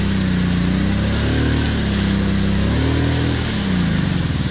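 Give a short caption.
Kawasaki KVF 750 Brute Force ATV's V-twin engine revving up and down in repeated surges as the quad pushes through a deep, water-filled mud trench, with water churning around it.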